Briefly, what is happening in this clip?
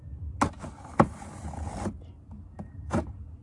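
A cardboard shipping box being cut open with a blade and unpacked: scattered sharp clicks and taps from the blade and hands on the cardboard.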